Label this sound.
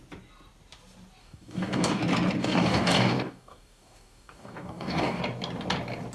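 toy train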